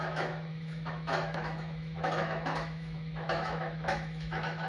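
A 15 mm ratchet tightening the clamp bolt that joins a motorcycle's muffler to its tailpipe: about eight short rasping strokes, each with fast clicks, at an uneven pace of one every half second to a second.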